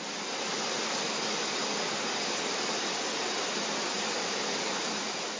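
Steady rushing of water over rocks in a jungle stream's small cascades, an even hiss that cuts in and out abruptly.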